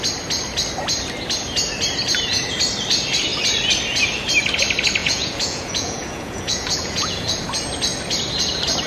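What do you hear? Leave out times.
Birds chirping and calling.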